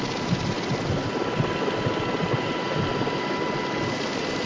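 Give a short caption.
Aircraft engine noise heard from aboard: a steady even rush with a constant high whine.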